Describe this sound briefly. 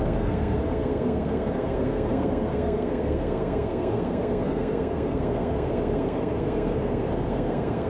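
Steady jet engine and airflow noise heard inside a fighter jet's cockpit in level flight, with a constant high whine over the rush.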